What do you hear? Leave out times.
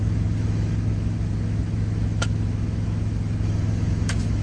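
A semi truck's diesel engine idling.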